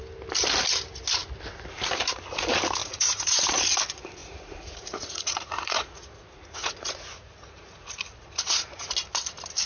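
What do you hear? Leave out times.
Irregular bursts of rustling and scraping as a landing net holding a large fish is handled on concrete, the fish shifting in the mesh. The bursts are short and uneven.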